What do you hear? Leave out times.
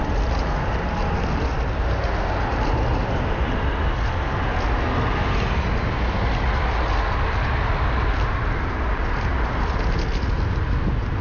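Road traffic heard from a bicycle-mounted GoPro Hero8 while riding along a city street: a steady low rumble with the noise of passing vehicles and a few faint rising and falling engine tones.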